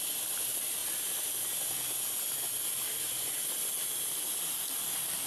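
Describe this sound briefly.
Shrimp stew simmering in a wok on a gas burner, giving a steady hiss.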